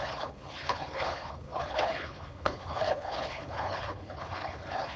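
Metal spoon stirring thick spinach purée into oily masala in a metal pot, scraping around it in repeated strokes about twice a second, with a couple of sharp clicks of the spoon against the pot.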